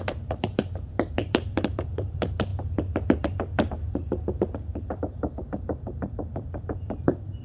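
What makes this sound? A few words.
tap shoes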